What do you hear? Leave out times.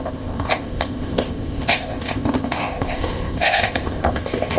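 Hard plastic LEGO Technic parts clicking and knocking as they are handled and pressed together, pins and axles pushed into beams, in irregular clicks throughout. A steady low hum runs underneath.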